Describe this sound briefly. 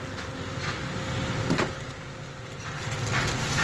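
Busy street ambience at a charcoal kebab grill: steady traffic rumble and a faint steady hum, with scattered sharp clicks and knocks of metal skewers and food being handled and wrapped.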